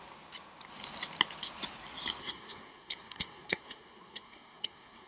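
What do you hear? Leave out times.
Close-miked chewing of soft layered cream cake, with many small wet mouth clicks and smacks.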